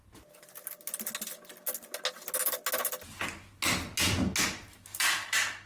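Quick light metal clicks and rattles, then several louder sharp metal knocks near the end, as the end cover of an old electric motor is worked loose with a hand tool during disassembly.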